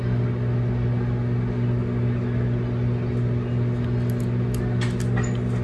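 Microwave oven running with a steady low hum, while a CD inside arcs and sparks, giving a few short crackles in the last couple of seconds.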